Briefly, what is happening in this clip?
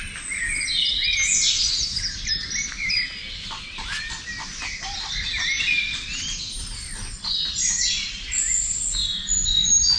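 Many songbirds chirping and singing at once in an outdoor chorus.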